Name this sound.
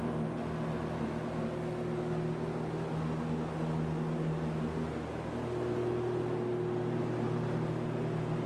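box fan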